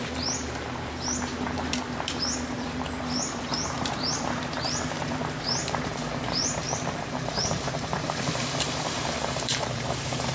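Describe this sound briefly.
Coconut milk simmering in a pan over a wood fire, a soft steady bubbling hiss.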